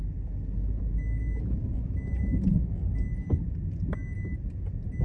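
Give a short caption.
Car driving through city traffic: a steady low road and engine rumble with scattered rattles and knocks.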